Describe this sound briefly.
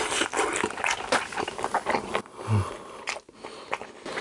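Close-miked chewing of a mouthful of spaghetti in rose sauce: irregular wet smacks and clicks of the mouth and lips, going on without a break.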